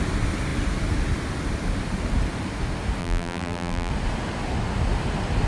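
White-water river rapids and a waterfall rushing steadily, a dense, even noise heaviest in the low end.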